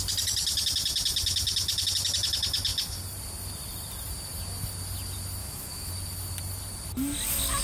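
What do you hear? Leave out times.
A singing insect, grasshopper-type: a steady high-pitched buzz.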